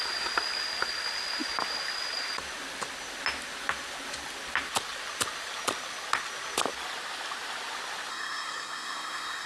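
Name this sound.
stream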